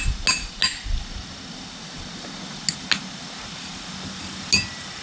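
Light metal-on-metal clinks with a short ring: three in quick succession in the first second, two more about three seconds in, and one near the end.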